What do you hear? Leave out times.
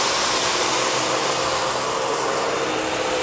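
Miele Triflex HX1 cordless stick vacuum running on its number three suction setting as it is pushed over low-pile carpet, picking up scattered rice. A steady motor hum with a rush of air.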